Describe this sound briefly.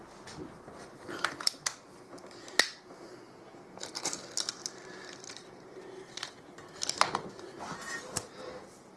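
Scattered sharp metallic clicks and clacks of a BSA Ultra CLX .22 PCP air rifle's action being worked: the bolt drawn back, a single-shot loader seated in the breech and the bolt closed.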